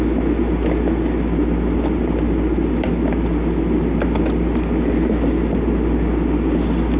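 Steady low background hum with a few light clicks and taps, the sharpest about two and a half seconds in and a small cluster a little later.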